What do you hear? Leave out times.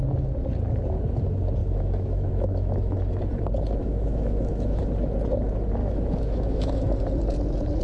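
Off-road SUV driving slowly over a rocky gravel track: the engine runs steadily, its pitch slowly drifting up and down with the throttle, while the tyres crunch and tick over loose stones, heard from a camera mounted on the vehicle's outside body.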